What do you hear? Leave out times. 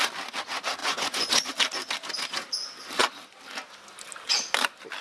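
Hand saw cutting through a whole roast suckling pig, rasping through the crisp crackling skin in quick back-and-forth strokes.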